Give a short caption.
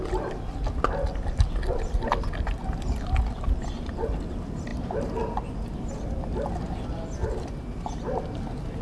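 A Doberman eating raw chicken, organ meat and chicken feet from a stainless steel bowl: wet chomping and chewing in short irregular bouts.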